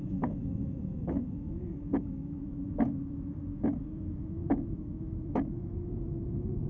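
Dark ambient soundscape: a steady low drone over rumble, with a sharp click a little under once a second. The seven clicks stop about five and a half seconds in, and the drone carries on alone.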